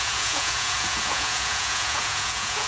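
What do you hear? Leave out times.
Mushrooms sizzling as they sauté in a wide metal wok over a wood fire, a loud, steady hiss.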